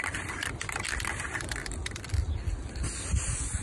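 Irregular crackling clicks for the first two seconds, then a short hiss of an aerosol can of Krylon UV archival varnish spraying for about a second near the end, with wind rumbling on the microphone.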